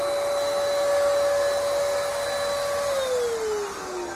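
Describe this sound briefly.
Electric paint spray gun running as it sprays paint, a steady high motor whine with hiss.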